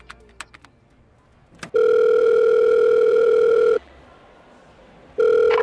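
Telephone ringback tone heard through a payphone handset while a call rings out: a few light clicks, then one steady tone about two seconds long. After a pause of about a second and a half, the tone starts again near the end and breaks off after half a second.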